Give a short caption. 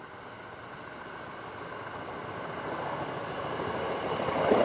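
JR 205 series 5000-subseries electric train pulling into a station: its running noise swells as it approaches, and the traction motors' whine falls in pitch as it brakes.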